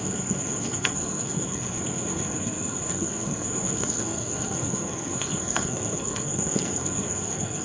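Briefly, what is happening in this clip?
A steady, high-pitched insect trill, typical of crickets at night, runs without a break.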